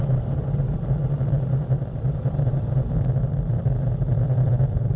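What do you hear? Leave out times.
Steady rush of wind buffeting a bicycle-mounted camera's microphone on a fast downhill ride, mixed with low rumble of tyres on asphalt.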